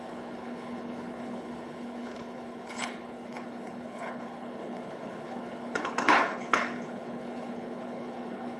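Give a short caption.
A steady low hum with a few light metal clinks.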